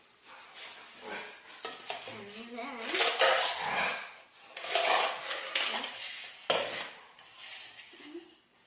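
Carbonated soda being poured between plastic cups, with two fizzy, splashing pours in the middle. A cup is knocked down on the table about six and a half seconds in, with lighter clicks of cups being handled.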